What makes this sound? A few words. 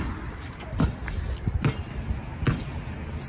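basketball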